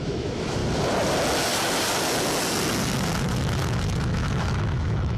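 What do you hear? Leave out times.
MiG-31 Foxhound's twin D-30F6 afterburning turbofans at full takeoff power on the runway roll, a continuous jet roar and rumble.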